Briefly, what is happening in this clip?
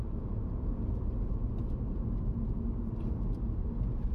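Steady road and engine rumble inside a car cabin travelling at speed, with a few brief ticks.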